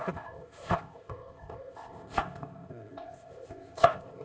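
A kitchen knife slicing through a lemon and knocking on an end-grain wooden cutting board: four sharp chops at uneven intervals.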